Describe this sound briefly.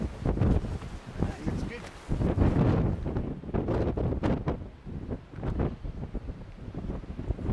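Strong coastal wind buffeting the microphone.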